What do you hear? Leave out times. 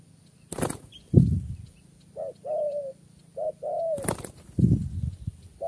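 Spotted dove cooing.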